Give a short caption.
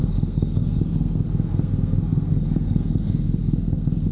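Large engine running steadily close by: an even, low drone that holds the same pitch throughout.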